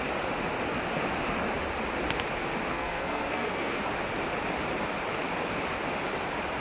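A rocky mountain river rushing over stones in white-water rapids, making a steady, even rush. There is one faint tick about two seconds in.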